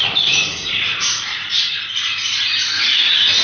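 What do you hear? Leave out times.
White-face cockatiels squawking and chirping without a break, with a couple of brief lulls.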